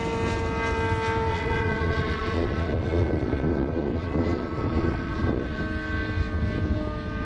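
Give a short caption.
Small 2212 brushless electric motor and propeller of a foamboard RC pusher jet in flight: a buzzing whine whose pitch slides up and down as the model passes and the throttle changes.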